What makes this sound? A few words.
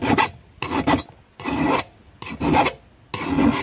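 file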